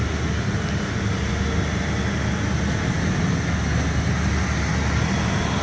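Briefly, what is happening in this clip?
Steady low engine drone of heavy road-works machinery running at a distance, with an even hiss over it.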